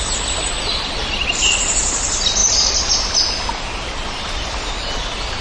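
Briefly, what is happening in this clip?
Rainforest ambience.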